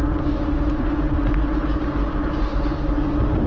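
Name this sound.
engine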